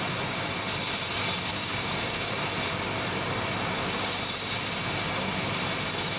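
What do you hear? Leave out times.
SMD hot-air rework station blowing, a steady rushing hiss that swells a few times. It is heating the solder of a phone's defective charging jack to desolder it.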